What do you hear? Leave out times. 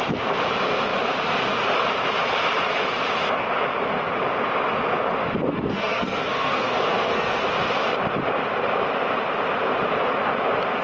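Steady rushing of a large volume of water spilling over an overflowing dam and crashing down a rock face in a heavy, spray-filled cascade.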